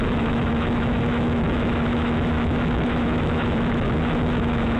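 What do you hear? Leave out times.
JJRC H8C quadcopter's four small electric motors and propellers whining, heard through its onboard camera's microphone over a steady rush of propeller wash.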